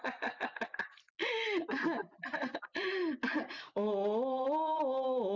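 A woman vocalising in a breathing and sound-therapy exercise: a run of quick short voiced pulses, then a held sung vowel that steps up and down in pitch over the last couple of seconds.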